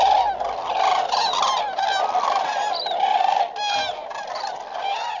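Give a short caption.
Flock of common cranes calling.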